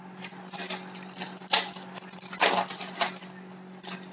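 Foil wrapper of a hockey card pack being torn open and crinkled by hand: a run of uneven crackling rips. The loudest come a little under two seconds in and again just before the three-second mark.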